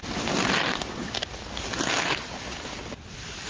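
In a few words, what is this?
grass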